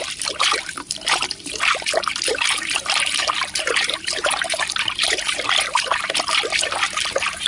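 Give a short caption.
Water trickling and splashing steadily, like a small stream.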